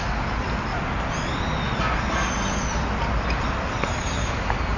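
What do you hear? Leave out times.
A steady high-pitched insect chorus trilling without a break, over a low hum of distant city traffic.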